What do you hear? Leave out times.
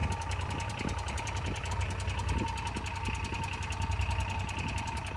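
Engine of a military side-by-side utility vehicle idling close by.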